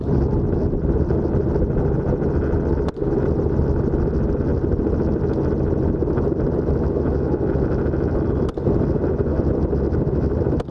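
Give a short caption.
Helicopter running steadily in flight, an even, dense drone, broken by a handful of brief sharp clicks spread through it.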